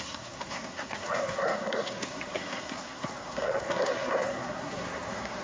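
An animal's voice: two stretches of drawn-out calls, with a few sharp clicks or knocks in between.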